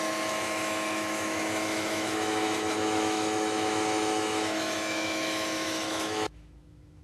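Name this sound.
power saw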